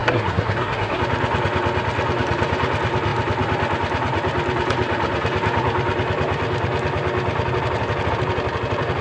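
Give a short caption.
Small fishing boat's inboard engine running steadily at an even, low trolling pace.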